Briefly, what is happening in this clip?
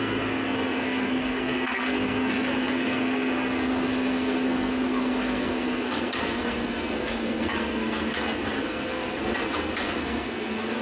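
Ride inside a VMZ-100 trolleybus under way: the electric traction drive's steady hum.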